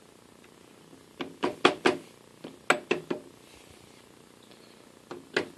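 A mallet tapping the end of a Logan lathe spindle to drive it out of the headstock bearings. The taps come in three quick runs of about four knocks each.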